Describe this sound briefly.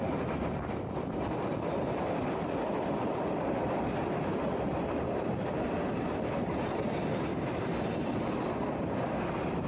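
Freight wagons rolling past at close range: the steady noise of steel wheels running on the rails.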